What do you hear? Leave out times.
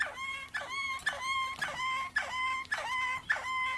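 Malinois Waterslager canary singing.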